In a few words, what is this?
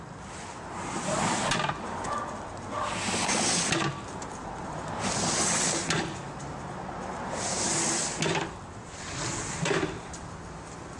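tire sled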